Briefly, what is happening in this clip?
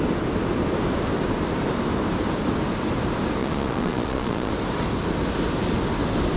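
Rough surf breaking and washing over rocks in a steady rushing.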